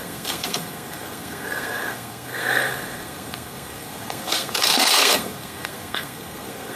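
Mostly quiet, with light handling noise: a few small clicks about half a second in, and a couple of clicks followed by a short rustling burst about four and a half seconds in.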